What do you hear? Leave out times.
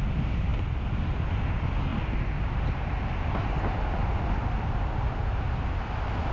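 Steady low rumble of a car driving along city streets: road and traffic noise with wind buffeting the microphone of a car-mounted camera.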